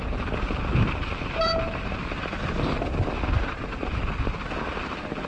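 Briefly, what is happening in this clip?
Bicycle riding down a snowy track: a steady rush of wind and rolling noise.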